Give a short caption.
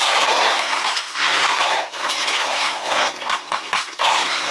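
Water splashing and sloshing, with many irregular small knocks.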